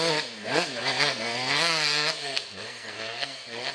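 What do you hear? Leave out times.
Off-road motorcycle engine running under changing throttle, its pitch rising and falling continuously.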